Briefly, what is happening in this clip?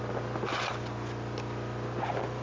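Wooden 2x4s and scrap boards knocking and clattering against one another as they are pulled out and handled, many separate sharp knocks through the whole stretch, over a steady low hum.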